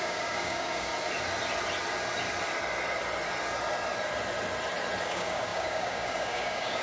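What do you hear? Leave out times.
Handheld hair dryer running steadily, blowing air into an open desktop computer case to clear out dust.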